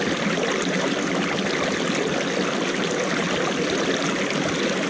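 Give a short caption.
Small rocky mountain stream of ice meltwater trickling and burbling over and between stones, a steady, unbroken water sound.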